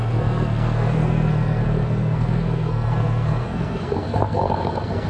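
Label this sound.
outboard motor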